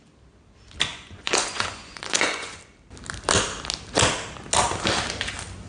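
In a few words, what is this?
slime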